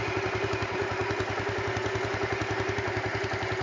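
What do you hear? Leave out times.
Small stationary engine of a motor-driven irrigation water pump running steadily, pumping water out to a hose.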